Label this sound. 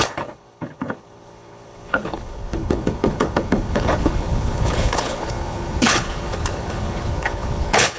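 circular saw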